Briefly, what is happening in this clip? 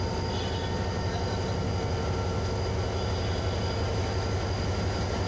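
Diesel locomotive pulling a passenger train out of a station at low speed.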